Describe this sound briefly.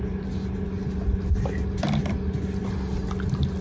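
Wet licking, smacking and small clicks from a Cane Corso's mouth as its teeth are brushed with a rubber finger toothbrush, over a steady low hum.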